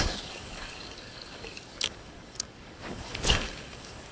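Spinning rod cast: a quick swish of rod and line at the start. It is followed by small reel-handling sounds: a sharp click about two seconds in, a fainter click just after, and a short rustle about three and a half seconds in.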